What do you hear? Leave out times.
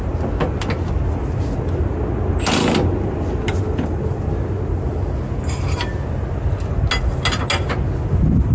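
Milwaukee M18 cordless 1/2-inch impact wrench hammering the torsion bar bolts tight.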